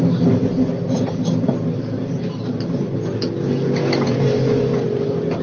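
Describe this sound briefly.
Hand chisel paring a curved piece of wood: scattered light taps and scrapes of the steel blade on the wood, over a steady low hum in the background.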